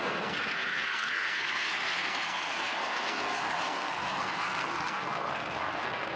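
Jet engine noise from a pair of Northrop F-5E Tiger II fighters, each with two General Electric J85 turbojets, passing low. The loud rushing whine slides down in pitch as they go by.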